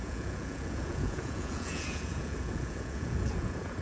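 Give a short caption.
City street traffic.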